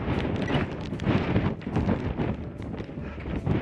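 Strong wind buffeting the action camera's microphone, a loud uneven rumble rising and falling in gusts.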